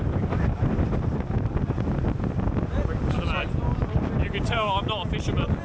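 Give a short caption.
Wind buffeting the microphone over the rush and splash of water as a small boat pounds through choppy sea, with spray coming over the side. Brief voices and laughter break through a few times.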